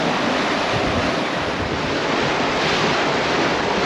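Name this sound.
water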